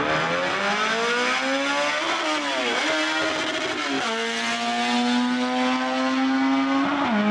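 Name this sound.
car engine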